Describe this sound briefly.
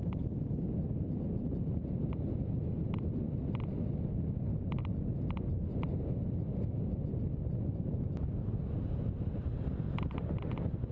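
Wind rushing over the microphone of a camera mounted on a moving bicycle, a steady heavy rumble, with a few short clicks scattered through it.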